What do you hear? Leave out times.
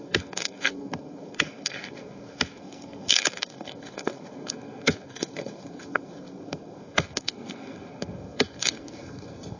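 Gränsfors axe chopping and splitting firewood on a stump chopping block.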